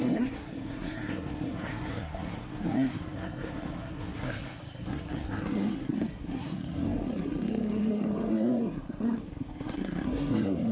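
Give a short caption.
Yamaha YZ250F dirt bike's four-stroke single-cylinder engine running under load while ridden, its pitch rising and falling as the throttle is opened and briefly shut again and again.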